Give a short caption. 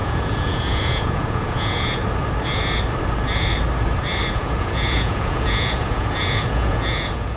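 Outdoor ambience with a steady low rumble.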